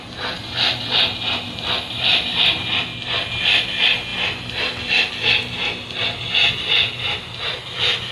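HO scale model of a South Australian Railways F class steam locomotive running slowly: a tinny, rhythmic chuffing of about three beats a second over a steady low hum from its motor and gearing.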